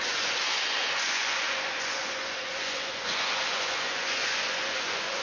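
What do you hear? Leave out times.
Indoor ice rink ambience during hockey play.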